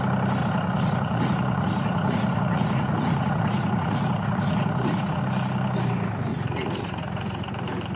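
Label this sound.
tractor engine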